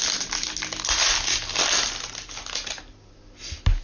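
Foil trading-card pack wrapper crinkling and tearing as it is pulled open. A sharp thump comes just before the end.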